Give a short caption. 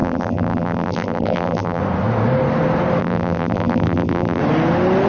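Bugatti Veyron and Ferrari LaFerrari supercars accelerating hard side by side.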